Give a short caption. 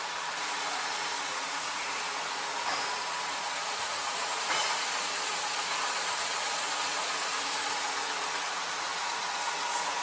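DABA 320-B automatic folding and slitting machine running at speed: a steady whirring hiss with a held whine.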